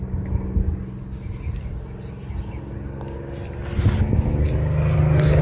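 A steady low engine drone, growing louder from about three and a half seconds in, with a few faint clicks.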